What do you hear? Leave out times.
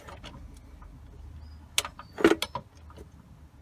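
Metal clinks and taps from tools and engine parts while the BMW M57 diesel's crankshaft is turned over.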